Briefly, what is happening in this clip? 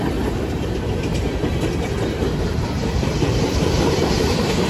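Empty railroad flatcars of a long freight train rolling past at speed.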